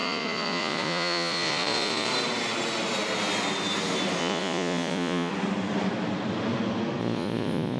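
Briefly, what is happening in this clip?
Boeing E-3 Sentry AWACS jet with four TF33 turbofans at take-off power, climbing out and passing overhead.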